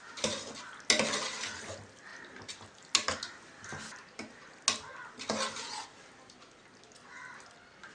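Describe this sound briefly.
Metal ladle stirring a watery beef curry in a metal pressure cooker pot, clinking and scraping against the pot's sides several times, with wet stirring sounds from the liquid.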